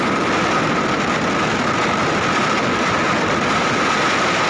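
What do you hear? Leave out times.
Kerala vedikkettu fireworks barrage: rapid blasts and crackling merge into one continuous loud roar.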